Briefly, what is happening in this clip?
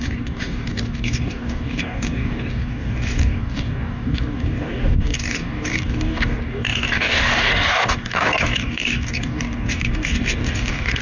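Loose steel mower-handle bolts clinking and jingling against each other as they are picked up and handled, many small scattered clicks.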